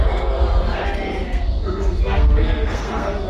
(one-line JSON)
{"title": "berlin, manteuffelstraße: club - the city, the country & me: exibition of heiner weiss", "date": "2015-03-22 00:18:00", "description": "field recordings and photo exibition of heiner weiss\nthe city, the country & me: march 22, 2015", "latitude": "52.50", "longitude": "13.43", "altitude": "40", "timezone": "Europe/Berlin"}